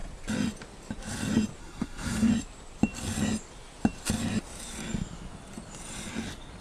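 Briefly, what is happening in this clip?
A wide-bladed kitchen knife slicing garlic cloves on a wooden chopping board.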